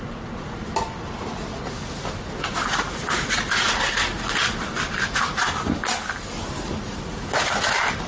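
Small clicks and scrapes of metal being handled: the brass methylated-spirits burner pot is set down onto its magnetic base under the model steam engine's boiler. A short, scratchy burst about three-quarters of the way through comes as the spirit is lit.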